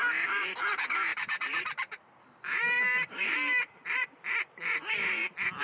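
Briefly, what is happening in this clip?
Several hand-blown duck and goose calls sounding together in fast runs of quacks and honks.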